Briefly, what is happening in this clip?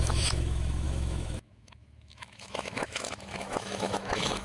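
A car tyre rolling over and crushing objects on wet pavement, a soft round fruit-like item and plastic-wrapped snack packets, with crackling, popping and squelching over a low engine hum. It comes in three short runs, each cut off abruptly.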